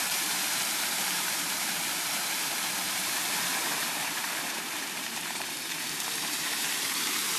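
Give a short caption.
Water jets of a dancing fountain spraying and splashing back into the basin.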